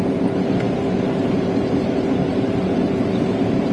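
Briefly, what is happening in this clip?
Steady hum of a saltwater aquarium's pumps and filter, a continuous motor drone with a few level tones under an even hiss of moving water and air.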